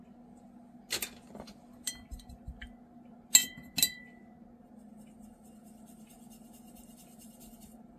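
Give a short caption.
Paintbrush knocking against a white ceramic mixing palette while paint is mixed in a well: a few light clinks with short ringing.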